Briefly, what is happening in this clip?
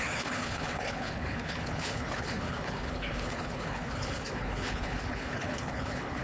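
Steady low machine hum.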